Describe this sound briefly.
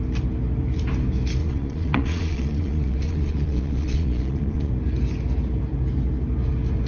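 A steady low hum throughout, with scattered light clicks and ticks as gloved hands trim raw chicken with a knife.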